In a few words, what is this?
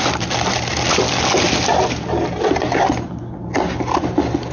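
plastic bag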